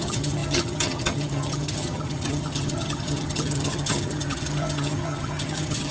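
Stir-frying in a pan: a light sizzle with scattered sharp clicks of a utensil against the pan, over a steady low hum.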